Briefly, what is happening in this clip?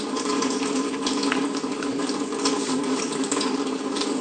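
Water running steadily, with light splashing crackle.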